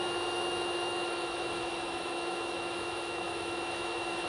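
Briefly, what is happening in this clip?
Hand-held power drill running steadily, its 8.5 mm pilot bit cutting into an aluminium billet.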